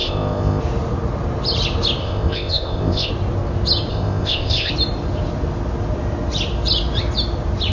Short clip on my iPhone of chickadees in a tree on my street in Vancouver. Skytrain is way off in the distance briefly